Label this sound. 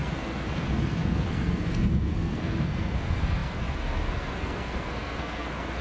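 thunder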